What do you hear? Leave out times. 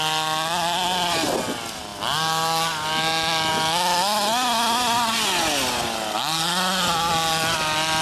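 HPI Baja 5B SS's small two-stroke petrol engine running under hard throttle, its pitch repeatedly rising and falling as it revs up and backs off.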